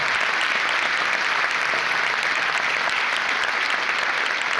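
Large audience applauding loudly and steadily, a dense clapping that holds even throughout.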